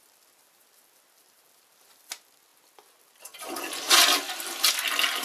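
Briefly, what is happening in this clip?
A sharp click.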